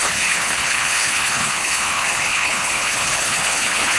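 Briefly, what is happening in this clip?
Garden hose spray nozzle hissing steadily as it mists water over seedling trays.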